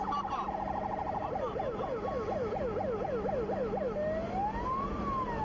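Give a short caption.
Police car siren heard from inside the chasing patrol car.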